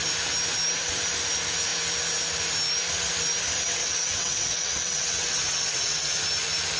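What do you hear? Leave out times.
Electric angle grinder running steadily with a high whine, its disc grinding down the steel head of an old hammer being restored.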